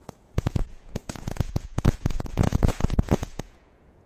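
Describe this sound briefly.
Korsar-4 firecracker with a crackle effect going off.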